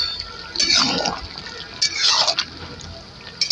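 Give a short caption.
Spatula stirring a thick cauliflower and flour-dumpling curry in a metal wok: about five wet scraping strokes, each starting with a clink against the pan.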